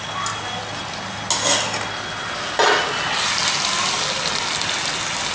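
Whole catla fish frying in oil and masala, sizzling steadily. A metal slotted spoon scrapes against the pan twice, about a second in and again around two and a half seconds in, as the soft fish is turned, and the sizzling gets louder after the second.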